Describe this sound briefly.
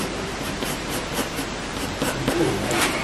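Graphite pencil scratching over smooth hot-press watercolour paper in a run of many short, quick strokes as grass blades are drawn.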